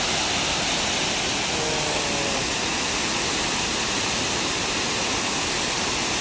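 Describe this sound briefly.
Muddy floodwater of a river in spate rushing past in a steady, dense torrent.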